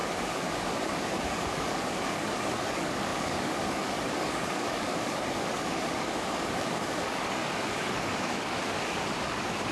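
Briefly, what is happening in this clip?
Mountain stream rushing over rocks in shallow riffles.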